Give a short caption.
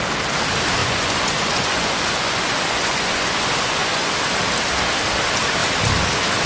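Recorded rain falling steadily.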